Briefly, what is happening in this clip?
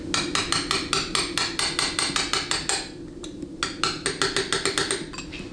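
A small hammer lightly tapping a drift punch, metal on metal, to seat the case filter screens into a 700R4 automatic transmission's aluminium case. The taps come in about eight short bursts of quick strokes, with pauses between.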